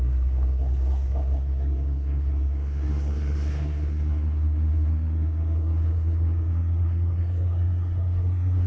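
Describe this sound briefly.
Car engine and road noise heard from inside the cabin while driving, a steady low drone whose pitch steps up and down several times as the car changes speed and gear.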